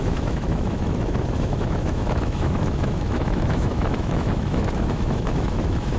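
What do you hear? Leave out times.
Steady rush of wind buffeting the microphone over the low rumble of a vehicle under way, heard from on board.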